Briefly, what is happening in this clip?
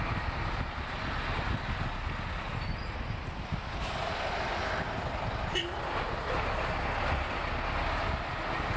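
Converted micro-bus motorhome driving at highway speed: a loud, steady low rumble of road and wind noise as it passes trucks.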